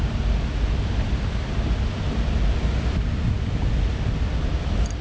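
Wind buffeting the camera's microphone: a steady, loud low rumble with a hiss above it. A single brief click near the end.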